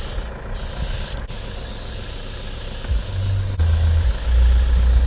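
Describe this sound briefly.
Aerosol spray paint can hissing as an outline is sprayed.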